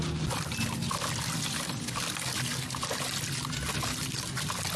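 Dry, dusty crumbled dirt pouring and trickling from hands into a plastic tub, a dense grainy crackle with scattered sharper clicks.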